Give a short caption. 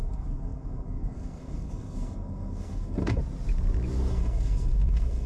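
Car driving, heard from inside the cabin.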